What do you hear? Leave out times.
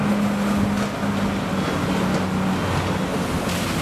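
Water-cannon jet spraying hard onto the road with a steady rushing hiss.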